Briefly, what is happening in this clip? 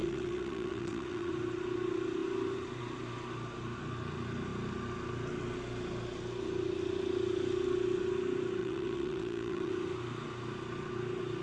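Rotary floor machine running steadily, its pad spinning and scrubbing across carpet.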